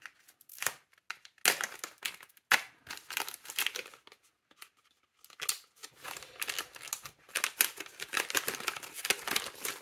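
Sealed foil packet of Ernie Ball Hybrid Slinky guitar strings being cut open with a knife and handled, a run of sharp crinkles with a short lull about halfway through.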